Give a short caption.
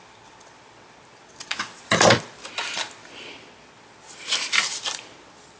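Scissors cutting paper.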